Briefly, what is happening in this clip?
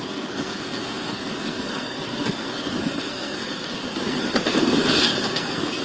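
Moving locomotive heard from its cab: a steady rush of engine, wheel and rail noise that slowly fades, with a few knocks.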